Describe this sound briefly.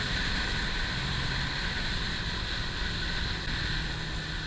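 Motorcycle engine running while riding on the road.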